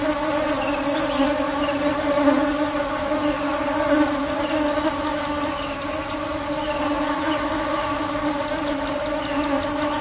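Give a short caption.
Honeybees buzzing together in a steady, even drone with a low hum and overtones above it, over a rapid high-pitched pulsing chirp of insects.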